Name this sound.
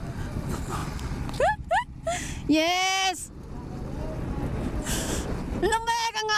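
human voice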